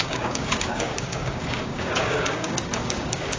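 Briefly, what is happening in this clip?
Doves cooing at intervals in the background, over scattered sharp clicks from a manual typewriter and the rustle of paper slips being handled.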